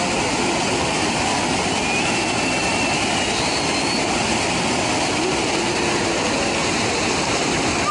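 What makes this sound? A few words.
river rapids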